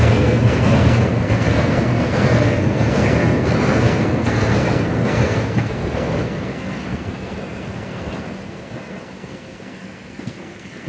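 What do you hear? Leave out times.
Train running close alongside.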